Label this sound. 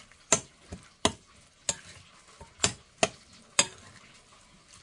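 spoon and bowl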